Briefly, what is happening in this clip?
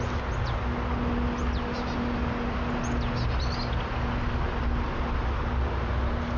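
Outdoor ambience with a steady low mechanical hum of several constant tones, likely a running engine or machine, under a noisy wash.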